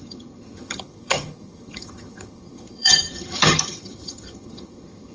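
A spoon clinking against a bowl while scooping stuffing: three sharp clinks, the last two close together about three seconds in. A low steady hum runs underneath.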